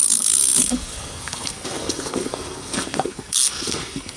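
Baitcasting reel's clicker buzzing as a fish pulls line off the spool, the bite alarm of a catfish taking the bait; it cuts off abruptly about a second in. Faint clicks of the reel being handled follow.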